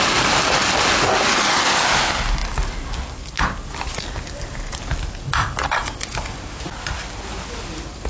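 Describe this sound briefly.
Chicken, onion and bell peppers sizzling in a frying pan in oil while a spatula stirs them.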